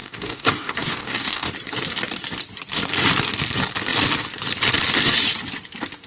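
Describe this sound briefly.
Clear plastic bag crinkling and rustling as a boxed radio is worked out of its wrapping.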